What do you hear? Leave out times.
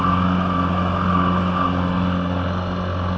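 Outboard motor of a small fishing boat running steadily, the boat underway at speed.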